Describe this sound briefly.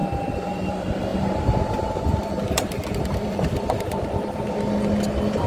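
Golf cart driving along a paved road: a steady motor whine that slowly rises in pitch, over tyre and wind noise.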